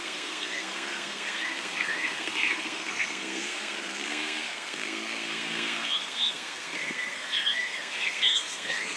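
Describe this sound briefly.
Several birds chirping and calling at a lagoon: a steady stream of short, quick chirps and twitters.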